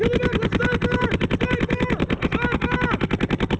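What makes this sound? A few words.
paintball marker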